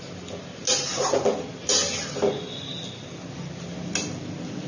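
A spatula scrapes and knocks against an aluminium kadai while thick curry is stirred: three sharp knocks, the first two a second apart with scraping after each, the last near the end. Under them is a faint sizzle from the curry cooking in the pan.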